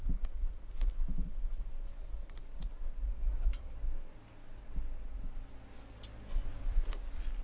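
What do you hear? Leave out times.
Wood fire burning in a folding stainless-steel hobo stove, crackling with many irregular sharp pops and snaps. A gusting low rumble runs underneath and is the loudest part.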